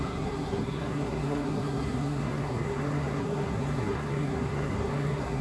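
GMTK Accuracer HR1200 five-axis turn-mill running with flood coolant spraying over a long bar in its steady rests: a steady hum under a continuous hiss.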